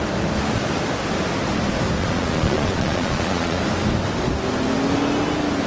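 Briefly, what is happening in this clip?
Floodwater of a typhoon-swollen river rushing and churning past the piers of a highway bridge: a loud, steady, unbroken rush of water.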